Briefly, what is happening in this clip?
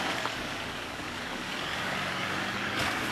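Small stream running over rocks, a steady rush of water.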